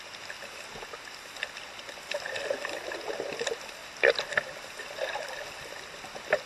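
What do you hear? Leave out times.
Muffled underwater water sounds heard through an action camera's waterproof housing.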